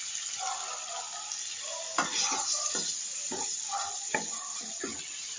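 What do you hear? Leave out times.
Paneer cubes sizzling as they shallow-fry in oil in a non-stick kadai.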